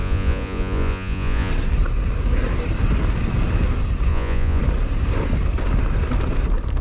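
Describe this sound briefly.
Mountain bike ridden fast down a downhill trail, heard from a camera on the rider or bike: continuous tyre noise over dirt and rock with frequent rattles and knocks from the chain and frame, over a steady low rumble of wind on the microphone.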